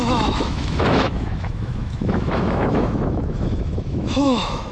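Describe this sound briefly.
Wind buffeting the action-camera microphone during a fast mountain-bike descent, over the steady rumble of knobby tyres rolling on loose dirt and gravel.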